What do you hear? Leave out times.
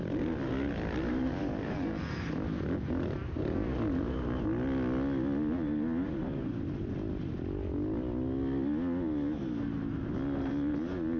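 GasGas MC 250 motocross bike engine revving hard, its pitch rising and falling again and again as the bike is ridden around a dirt track.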